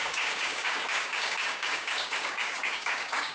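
A small audience clapping, with individual claps standing out, thinning slightly near the end.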